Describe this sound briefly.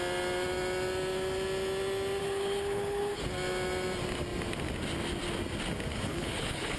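Honda CBR sport motorcycle engine under way.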